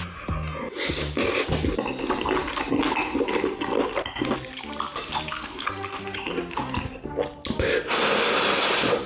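Close-up chewing of spicy stir-fried small octopus and beef large intestine, many short wet smacks and clicks of the mouth. About seven and a half seconds in comes a long, loud slurp of thick noodles.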